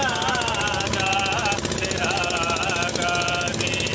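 A motor boat's engine running with a steady rapid knocking pulse, under a voice in long, wavering pitched notes.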